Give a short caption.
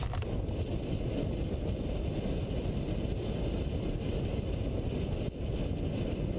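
Steady road and engine noise inside a moving car.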